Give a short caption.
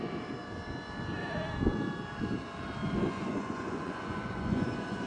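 Multirotor drone's electric motors and propellers whining in flight: several steady pitches that rise and fall together as it manoeuvres.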